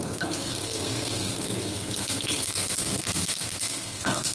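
Cooking oil sizzling and crackling on a hot nonstick tawa around a frying beetroot paratha, just after the oil is poured on. The hiss starts at once, with sharp pops of spitting oil that grow busier about one and a half seconds in.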